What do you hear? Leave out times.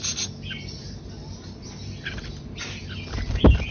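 Red-whiskered bulbul singing.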